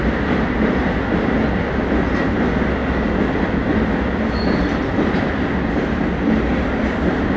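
Freight train of loaded car-carrier wagons rolling steadily past, a continuous rumble of wheels on rail with a faint steady high whine.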